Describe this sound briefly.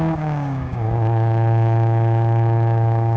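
Exhaust note of a 1983 Toyota AE86 Sprinter Trueno with a swapped-in AE111 20-valve 4A-GE four-cylinder on individual throttle bodies, heard from the rear bumper through an RS Harada single-tail muffler.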